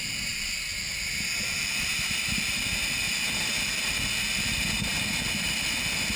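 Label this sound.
zip line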